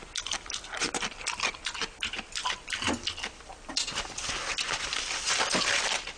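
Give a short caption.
Close-miked eating sounds.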